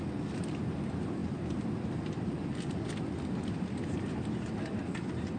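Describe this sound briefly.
Airbus A380 cabin noise in cruise: a steady low drone of engines and airflow.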